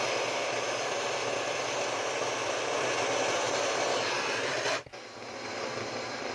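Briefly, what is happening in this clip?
Handheld gas brazing torch flame hissing steadily as it heats copper tubing on a refrigerator compressor.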